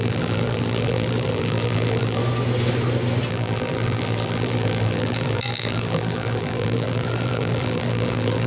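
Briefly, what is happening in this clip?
Steady low hum of kitchen equipment over a constant noisy wash.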